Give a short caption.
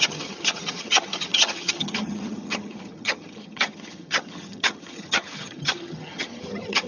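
A steel shovel repeatedly digging into and turning a heap of gravel and dry cement.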